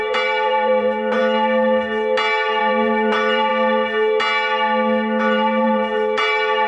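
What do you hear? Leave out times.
Two large swinging church bells, about 450 kg and 380 kg, rung together in a steady run of clapper strokes over a constant deep hum.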